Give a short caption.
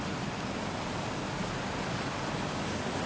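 Steady road traffic noise from passing cars and vans.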